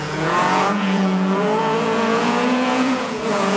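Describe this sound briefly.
Rally car engine revving up and down as the car is driven hard through its gears on a test run of a newly fitted gearbox, the pitch climbing and dropping several times.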